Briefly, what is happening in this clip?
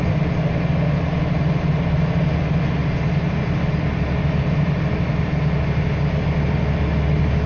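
Scania L94UB single-decker bus's diesel engine running steadily, heard from inside the bus.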